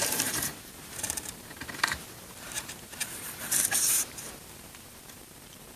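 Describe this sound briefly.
Hands handling a small motorcycle carburetor and its plastic float on a workbench: faint light clicks and scrapes of small parts.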